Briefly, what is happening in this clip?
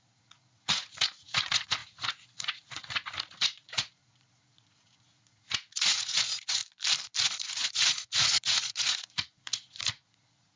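Rapid, rhythmic clicks and snips of hard plastic: flush-cut nippers snipping model-kit parts from the sprue, plastic parts bags rustling, and building bricks snapping together, cut into a beat with a few short pauses.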